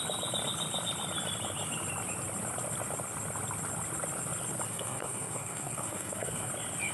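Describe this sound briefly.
Steady high-pitched chirring of field insects.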